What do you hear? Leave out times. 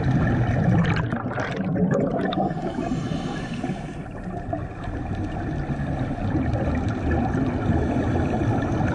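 Scuba diver breathing underwater through a regulator: long rumbling bursts of exhaled bubbles.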